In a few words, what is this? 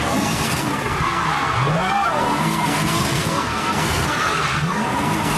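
drift car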